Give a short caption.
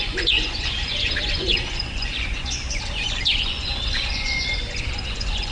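Many birds chirping and whistling in short, scattered calls over a faint background hiss.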